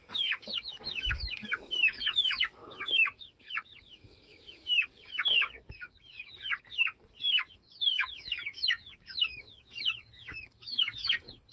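A flock of chickens peeping with many short, high-pitched, falling chirps, several a second and overlapping.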